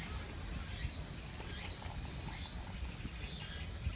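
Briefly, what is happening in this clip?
Steady, shrill insect chorus, a continuous high-pitched buzzing that does not let up.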